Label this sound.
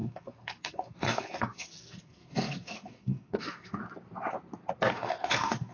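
plastic wrapper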